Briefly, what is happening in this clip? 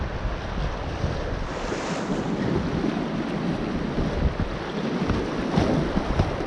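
River rapids rushing against the bow of a Pyranha whitewater kayak, with the paddle splashing in on its strokes as short spikes in the rush, and wind buffeting the microphone.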